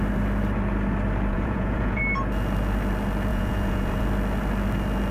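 Cessna 172's engine running steadily at taxi idle while the plane rolls across the apron. A short beep sounds about two seconds in.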